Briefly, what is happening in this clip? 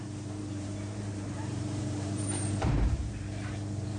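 Kitchen work at a wooden cutting board as raw pork loin is trimmed with a knife: a steady low hum runs underneath.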